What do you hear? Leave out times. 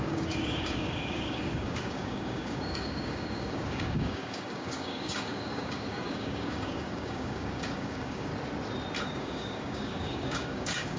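Light metallic clicks and short ringing pings from steel spokes being worked with a spoke key on a hub-motor bicycle wheel, over a steady traffic-like background rumble.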